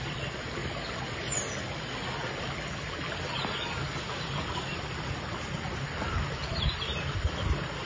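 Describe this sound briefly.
Shallow river flowing over a gravelly bed, a steady rushing.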